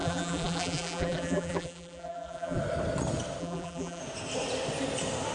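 Volleyball rally on an indoor court: several sharp thuds of the ball being hit and of players' feet on the floor, with short high squeaks and players' calls.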